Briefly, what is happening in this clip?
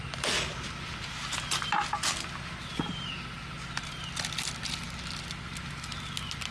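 Machete blade striking a husked young coconut on a wooden chopping block, a few separate chops.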